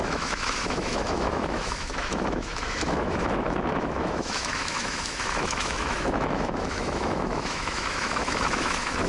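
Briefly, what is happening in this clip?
Wind rushing over the microphone of a moving electric mountain bike, with frequent small rattles and knocks from the bike on the trail.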